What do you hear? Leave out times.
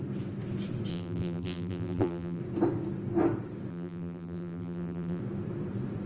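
A steady low mechanical hum of an unseen machine, with knocks and clicks of a vase and flower stems being handled on a counter.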